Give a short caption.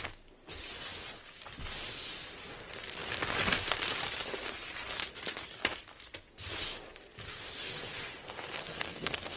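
Hands crushing and rubbing old reformed gym chalk: a soft, powdery crunching and crumbling with many short gritty strokes.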